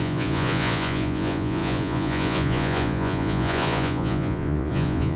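Cloth shoe dust bag and packaging rustling and crinkling, with many small scattered clicks, as a loafer is pulled out of it.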